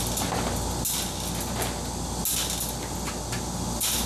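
Eggs being handled from a plastic egg tray and set into the trays of an Rcom Maru Max 200 egg incubator: four sharp light clicks, about a second to a second and a half apart.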